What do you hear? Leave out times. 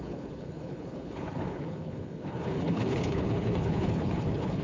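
Automatic tunnel car wash heard from inside the car's cabin.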